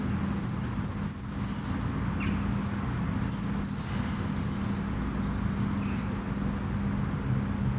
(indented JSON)
{
  "title": "Natural History Museum, Tartu, summer morning with swifts",
  "date": "2010-06-30 07:05:00",
  "description": "swifts, cars, mowing machine",
  "latitude": "58.37",
  "longitude": "26.72",
  "altitude": "67",
  "timezone": "Europe/Tallinn"
}